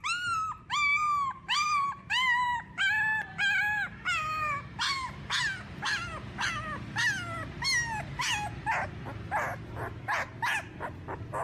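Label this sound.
puppy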